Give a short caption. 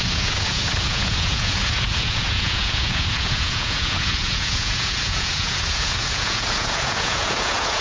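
Wind buffeting the microphone in a steady low rumble, over a constant hiss of skis sliding on snow.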